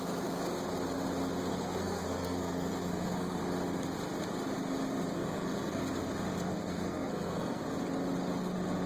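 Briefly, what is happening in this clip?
Troy-Bilt Horse XP 20-horsepower lawn tractor engine running steadily at about two-thirds throttle with the mower deck engaged, cutting through thick field grass and brambles. The engine holds an even speed under the load without bogging.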